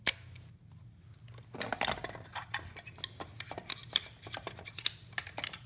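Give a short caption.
Meopta Flexaret twin-lens reflex camera being handled and worked.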